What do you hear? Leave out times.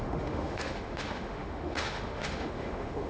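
Fireworks going off.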